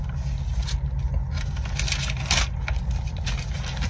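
Pages of a Bible being flipped and rustled while a verse is looked up, in short scraping bursts, over a steady low hum.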